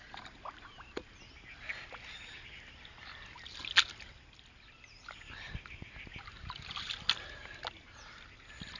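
Hands digging and scooping mud in shallow field water: faint wet squelches and small splashes, with a sharper splash about four seconds in as a clump of mud is lifted out.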